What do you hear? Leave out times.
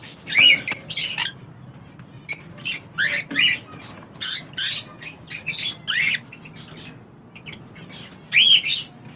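Caged parrots chirping and squawking: many short, sharp calls in quick runs with brief pauses between them.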